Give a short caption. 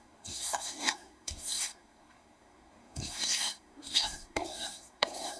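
A wooden spatula stirs sesame seeds being dry-toasted in a cast iron skillet.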